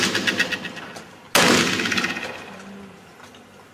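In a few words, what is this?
pistol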